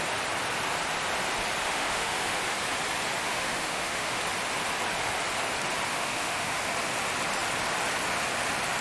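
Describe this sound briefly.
Heavy rain falling steadily: a dense, even hiss of drops on roofs, walls and ground.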